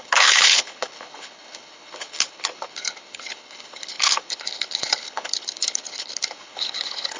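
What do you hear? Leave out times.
Small metal hand tools clinking and rattling as they are handled, with scattered sharp clicks.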